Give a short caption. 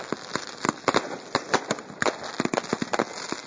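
Aerial fireworks display.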